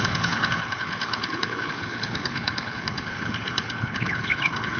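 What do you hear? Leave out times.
Paramotor engine idling steadily, a constant pitched hum.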